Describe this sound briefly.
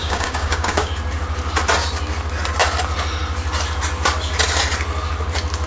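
Steady low hum with sparse, irregular sharp ticks and pops as a skillet of shrimp in butter is brought back up to frying heat.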